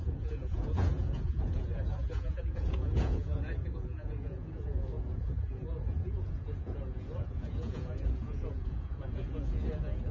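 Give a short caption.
Funicular car running down its inclined track, a steady low rumble, with passengers talking over it.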